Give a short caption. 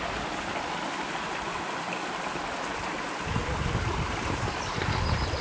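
Water of Sycamore Canyon Falls cascading over rock: a steady, even rush of falling and splashing water.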